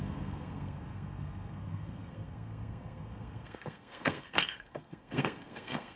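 A low, steady hum that fades out. From about three and a half seconds in, clothes and a fabric holdall bag are handled as they are packed: a quick run of sharp rustles and handling knocks.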